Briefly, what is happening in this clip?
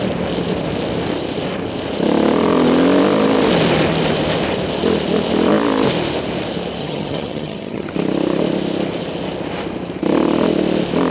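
Dirt bike engine being ridden hard, revving up and easing off again and again as it climbs through the gears and backs off.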